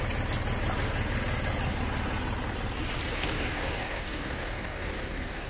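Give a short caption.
Zetor 5011 tractor's three-cylinder diesel engine idling steadily, with its diesel clatter, growing slightly fainter.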